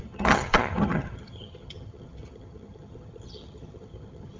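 Metal knocks and clinks as a battery cable and its terminal are handled against the engine's steel mounting bracket: a few loud knocks about half a second to a second in, then light clicks over a steady low hum.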